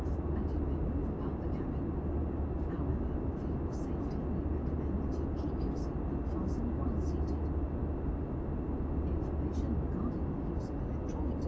Yerevan, Arménie - Into the plane
Take off of the Aeroflot plane from Yerevan Armenia, Zvartnots airport, to Moscow Russia, Sheremetyevo airport.
Yerevan, Armenia, 15 September 2018, ~07:00